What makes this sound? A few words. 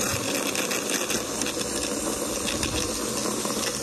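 water filling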